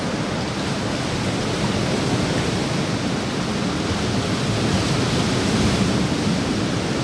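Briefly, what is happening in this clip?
Steady rain falling on a swimming pool's surface and the surrounding foliage, a constant even hiss with slow, gentle swells in loudness.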